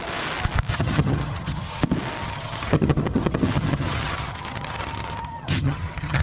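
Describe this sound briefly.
Fireworks display.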